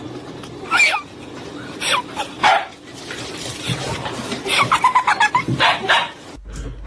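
A dog barking and yipping several times, with a quick string of yips past the middle and louder barks shortly after.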